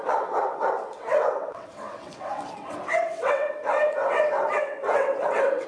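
Shelter dogs barking in their kennels, the barks coming fast and overlapping, with one longer held note about halfway through.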